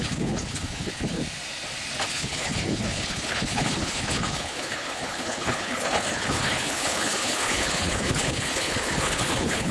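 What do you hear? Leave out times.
Manx Electric Railway ratchet car 16, an open crossbench electric tram on 3 ft gauge track, passing close by with a flat wagon in tow. Its wheels rumble steadily on the rails, with scattered clicks from the running gear and rail joints.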